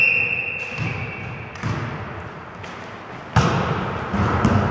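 A referee's whistle blows one steady note for about a second, then a volleyball thumps on the gym floor or a hand several times. The loudest hit comes about three seconds in, and each thump echoes around the sports hall.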